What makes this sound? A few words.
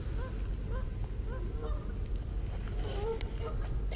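waterfowl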